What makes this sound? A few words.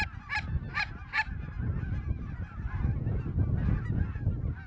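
goose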